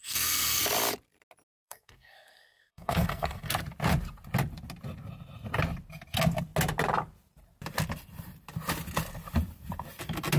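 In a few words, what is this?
hand tools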